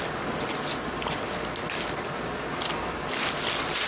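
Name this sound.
plastic bag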